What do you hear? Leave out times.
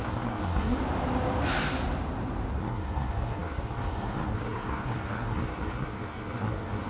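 Steady rumble of vehicle engines idling in stopped highway traffic.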